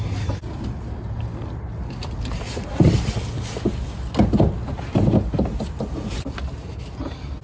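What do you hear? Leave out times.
Wrench and metal brake parts clinking and knocking now and then as the lines and fittings of a brake master cylinder are worked, over a low steady hum.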